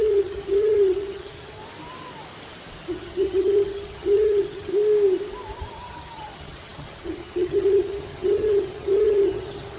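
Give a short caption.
Owls hooting over the steady rush of a shallow rocky river.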